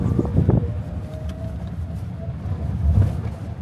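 Passenger tricycle in motion, heard from inside its cab: a steady low ride rumble, with a cluster of knocks and rattles in the first second and another jolt about three seconds in as it goes over bumps.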